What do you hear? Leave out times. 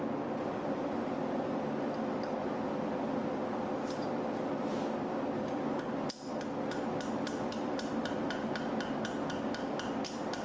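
A small ball-peen hammer tapping rapidly on steel on an anvil, striking a concrete-nail hook held against a horseshoe.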